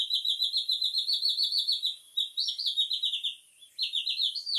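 3D-printed bird water whistle blown in a loud, high-pitched, rapidly fluttering warble like a bird chirp: water in its resonating chamber breaks the airflow into bubbles, making the tone waver. Three blows, with short breaks about two and four seconds in.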